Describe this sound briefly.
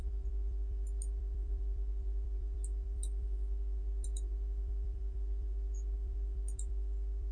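Computer mouse clicks, about a dozen, single or in quick pairs, as text is marked and selected in a command-prompt window. Under them runs a steady low electrical hum.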